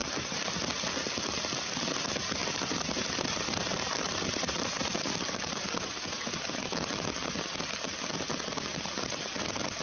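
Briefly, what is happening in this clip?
Heavy rain falling steadily on forest leaves and branches, a dense, even crackling hiss that does not let up.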